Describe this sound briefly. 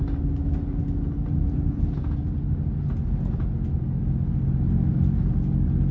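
Alexander Dennis Enviro 400 Trident double-decker bus (Euro 5, Voith automatic gearbox) heard from the upper deck while travelling at speed: a steady engine drone over road rumble, with occasional rattles and clicks from the body and fittings.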